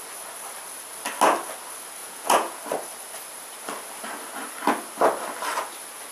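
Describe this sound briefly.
Cardboard boxes being handled: a doll's printed window box being lifted out of a cardboard shipping carton, with scattered soft knocks and taps.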